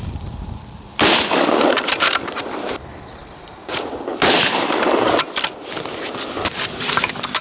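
Two hunting-rifle shots about three seconds apart, each a sharp report followed by a fading echo, with a few lighter clicks afterwards.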